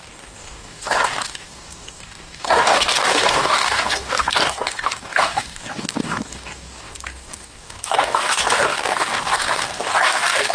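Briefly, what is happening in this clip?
Hands rinsing plucked chickens in a pond.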